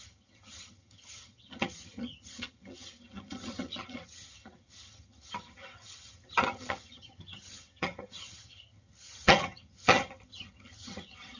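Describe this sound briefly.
Meat cleaver chopping a raw whole chicken into pieces on a wooden cutting board set on a metal tray: single sharp chops in irregular bursts.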